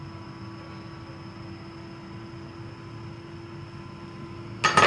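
Steady hum with a faint hiss and a thin steady whine from the soldering bench, typical of a small fan running. Near the end comes a short, loud clatter in two quick peaks, as tools are handled on the bench.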